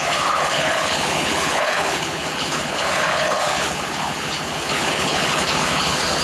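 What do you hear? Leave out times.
Metal-spinning lathe running, its hand-held spinning tool pressing and rubbing against the turning aluminium sheet as it is formed over a mandrel into a bucket body.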